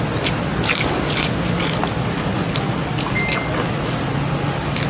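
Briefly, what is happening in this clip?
A person chewing a mouthful of food and eating by hand, with scattered sharp clicks over a steady background hiss.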